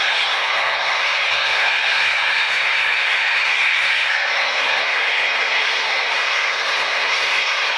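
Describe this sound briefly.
Airbus A319-111 airliner's twin CFM56 turbofan engines running at low taxi power as the jet rolls past, a steady jet noise strongest in the mid and upper range.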